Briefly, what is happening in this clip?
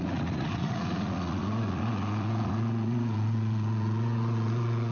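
A lifted mud truck's engine revs hard, its pitch rising and falling several times, as its oversized tyres churn through a mud pit.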